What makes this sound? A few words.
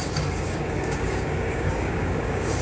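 plastic handling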